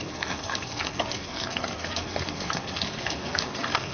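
Spatula stirring thick, bubbling custard in a steel pot: quick, irregular scrapes and wet clicks, several a second, over a steady hiss. The custard has thickened and is bubbling, a sign that it is ready.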